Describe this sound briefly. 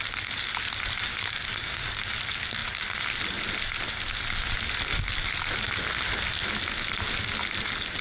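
Skis hissing through deep powder snow, with many small ticks of snow spray striking the camera and wind rumbling on the microphone.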